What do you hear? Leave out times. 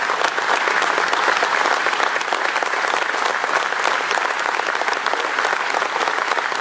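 Large audience applauding: dense, steady hand clapping that carries on without a break.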